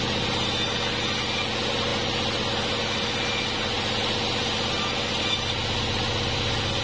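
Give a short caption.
Sawmill band saw running steadily and ripping cananga (ylang-ylang) wood into narrow beams: a continuous machine hum with an even, unbroken cutting noise.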